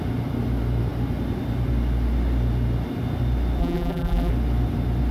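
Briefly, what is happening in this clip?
Steady low rumble and hum inside a SEPTA Route 101 trolley car as it draws into a stop and stands at the platform.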